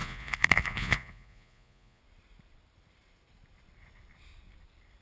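Handling noise from an action camera: rubbing and several sharp knocks for about the first second, as it is set down on the snow, then only faint wind hiss.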